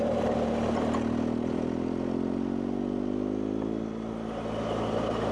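BMW motorcycle engine running at low road speed, its note rising gently as the bike speeds up.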